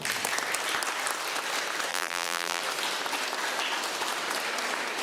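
Audience applauding: steady clapping from a seated crowd.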